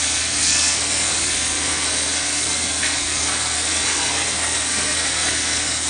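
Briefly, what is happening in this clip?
CNC machining centre and robot-arm loading cell running: a steady machine hiss over a low hum.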